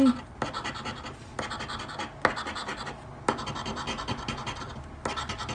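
Coin-like token scratching the coating off a scratch-off lottery ticket, in runs of quick rasping strokes with short pauses between them.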